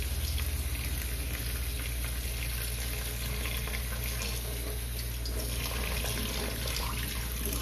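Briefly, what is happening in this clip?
Kitchen tap running into a stainless steel sink, the stream splashing over hands and filefish fillets being rinsed on a plate, with louder splashing now and then.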